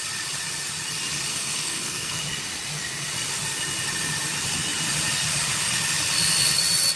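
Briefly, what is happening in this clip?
A few faint taps and scrapes of a pencil marking wood along a steel ruler.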